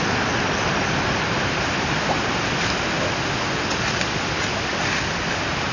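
Steady rush of flowing stream water, with a few faint small splashes and clicks in the second half.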